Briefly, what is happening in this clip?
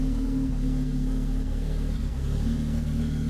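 Turbocharged Audi five-cylinder engine (AAN 2.2 20-valve) running steadily just after starting, with no exhaust system fitted, so it runs open straight from the turbo. It is a first run after two weeks' standstill, to bring up oil pressure and cycle the fuel through the injectors.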